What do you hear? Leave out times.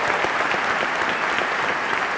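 A large audience applauding.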